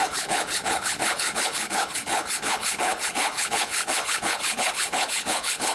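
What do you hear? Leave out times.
Brass-backed dovetail saw cutting by hand down a line in a wooden baluster, in quick, even back-and-forth strokes.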